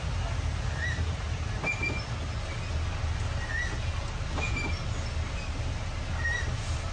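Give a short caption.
Steady low rumble of a moving vehicle.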